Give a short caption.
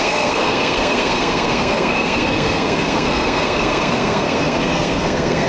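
Jet engines of an F/A-18F Super Hornet running steadily on the ground, a dense rushing noise with a steady high whine.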